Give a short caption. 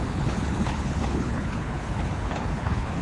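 City street traffic noise: a steady rumble of passing cars, with a few brief faint ticks.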